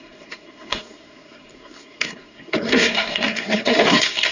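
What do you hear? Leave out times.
LEGO Mindstorms plastic pieces clicking and rattling as a power bank and support parts are handled and pressed into the robot's body.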